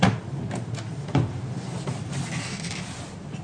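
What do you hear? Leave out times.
Scattered sharp clicks and light knocks as a microneedling handpiece's cable connector is pushed into a socket on the machine's panel and the handpiece is handled. The clicks come singly.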